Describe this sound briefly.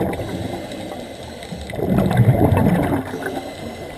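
Scuba breathing heard underwater.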